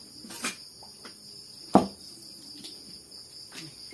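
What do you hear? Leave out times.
Crickets chirring steadily, with a few sharp knocks of kitchenware.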